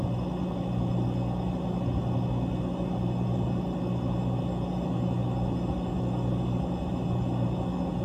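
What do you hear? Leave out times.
Whirlpool ice machine's refrigeration compressor running with a steady low hum.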